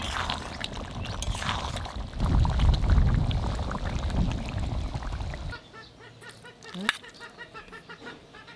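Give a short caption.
Chicken curry simmering and bubbling in an iron karahi.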